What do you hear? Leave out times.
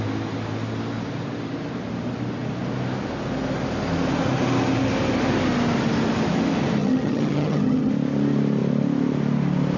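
City road traffic passing close by.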